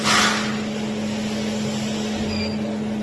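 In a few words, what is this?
electrical hum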